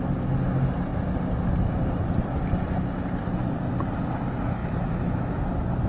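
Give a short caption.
Engines of passing motor cruisers running steadily, a low drone, with wind buffeting the microphone.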